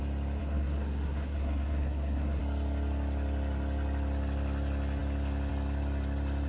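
BMW G87 M2's twin-turbo inline-six idling steadily with a deep, even drone from the exhaust.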